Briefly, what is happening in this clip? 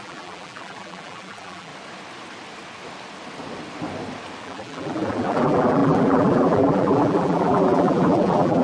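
Steady hiss of rain falling.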